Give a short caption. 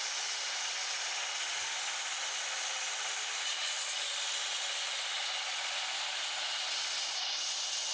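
Sawmill band saw running and cutting lengthwise through a large log, a loud, steady noise of blade and motor with no let-up.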